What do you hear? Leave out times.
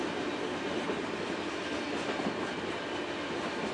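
Coal hopper cars of a long freight train rolling past, with a steady rumble and clatter of wheels on rail.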